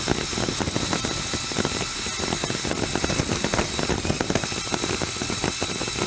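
LEGO XL motors of a rappel mechanism running close to the microphone, a dense irregular crackle and rattle over a faint steady whine.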